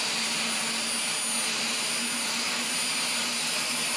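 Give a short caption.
Aérospatiale Gazelle helicopter's Turbomeca Astazou turboshaft running after start-up as the main rotor spins up.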